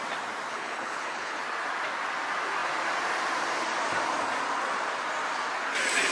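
City street traffic noise: a steady hiss of passing vehicles that swells slowly toward the middle.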